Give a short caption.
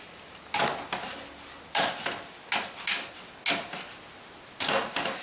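A cat boxing.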